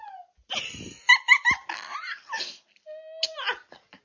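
Young children's high-pitched giggling and squealing: a falling squeal, a quick run of three giggles about one and a half seconds in, and a held squeal that drops in pitch near the end.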